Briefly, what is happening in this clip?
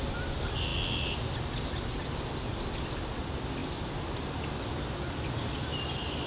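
Outdoor ambience: small birds chirping over a steady low rumble.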